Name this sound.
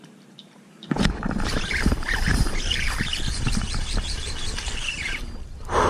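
fish splash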